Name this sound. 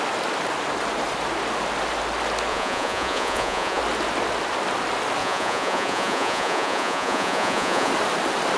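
stream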